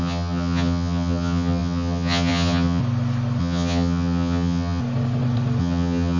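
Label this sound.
electric hum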